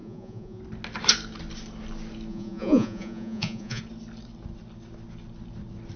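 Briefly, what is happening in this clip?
Knife and fork clinking and scraping against a metal platter as a waffle is cut.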